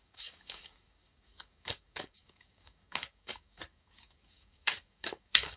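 A deck of oracle cards being shuffled and handled by hand: a run of short, irregular card snaps and slides, the loudest a little before the end.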